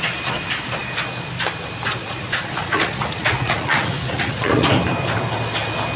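Steady low drone of the ship's engine, with light clicks about two or three a second from a skipping rope and running feet on the steel deck, and a louder thump about four and a half seconds in.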